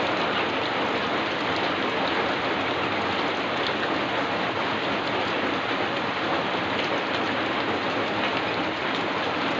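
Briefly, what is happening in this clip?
Heavy rain falling, a steady, even hiss of downpour.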